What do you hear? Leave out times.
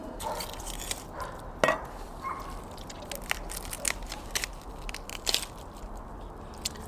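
Whole roast lamb being torn apart by hand and cut with a knife on wooden boards: irregular cracking and crunching of bones and crisp skin.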